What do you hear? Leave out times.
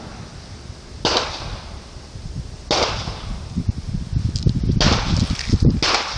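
Slow, uneven footsteps crunching in loose dry sand, about seven steps, each a sharp scuff that fades quickly.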